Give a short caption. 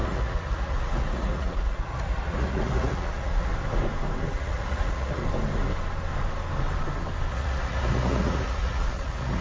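Car cabin noise while driving on a rain-soaked highway: a steady low rumble from engine and tyres with wet-road tyre hiss, and the windshield wipers sweeping.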